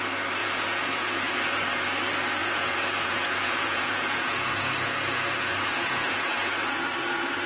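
Milling machine running steadily, its end mill cutting a pocket through a brass hammer head, with a low hum under the cutting noise. The sound cuts off abruptly near the end.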